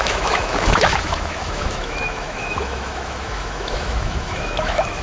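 Shallow creek water running steadily, with a sharp click about a second in and two faint short high tones later on.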